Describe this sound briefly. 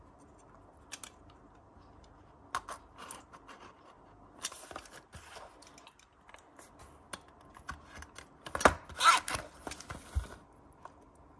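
Utility knife blade cutting and scraping at the seal of a small cardboard toy box, with the box being handled.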